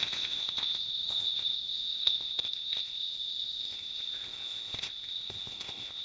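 An insect's steady high-pitched buzz, one unbroken tone, with scattered crackles of dry leaf litter.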